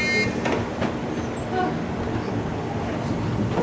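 Interior of an electric commuter train standing at a station: a steady low hum from the train's equipment, with a few scattered knocks and clicks as the passenger doors start to slide shut.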